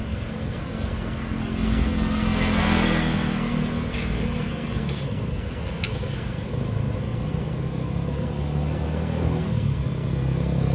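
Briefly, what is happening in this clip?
Motorcycles and cars passing on the road, their engine sound swelling and fading, with the scrape and clink of a metal spatula in a large steel wok of frying noodles.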